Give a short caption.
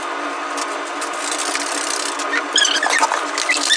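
Felt-tip markers squeaking on paper in many short, quick strokes, with now and then a click or clatter of markers being picked up and put down.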